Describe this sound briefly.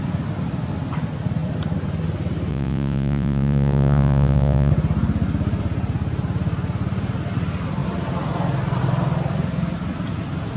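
Engine noise.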